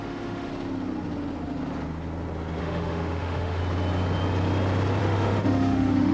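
Tandem-axle dump truck's engine pulling under load, heard inside the cab as the truck accelerates through the gears of its 10-speed transmission. The steady engine drone slowly grows louder, its note dipping about a second in and rising again near the end.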